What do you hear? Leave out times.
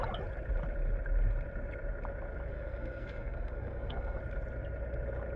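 Steady sound of a boat on water: a wash of water with a faint steady hum and scattered light clicks.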